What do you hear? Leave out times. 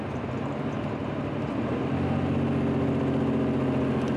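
An MCI D4500CL coach with a Cummins ISM diesel and Allison automatic transmission cruising at highway speed, heard from inside the passenger cabin: a steady engine drone over loud tyre and road noise. The engine note shifts slightly in places.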